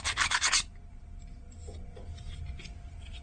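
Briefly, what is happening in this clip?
Hand file scraping along the edge of a small aluminium U-profile in several short bouts of strokes, deburring excess metal around freshly drilled and tapped M3 holes.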